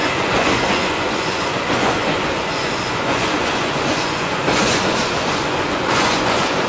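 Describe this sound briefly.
Tobu 800 series electric train motor car running, heard on board.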